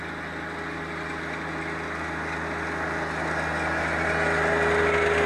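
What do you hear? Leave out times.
A Rural King RK24 compact tractor's diesel engine runs steadily as it drives past dragging a pine straw rake through leaves and brush.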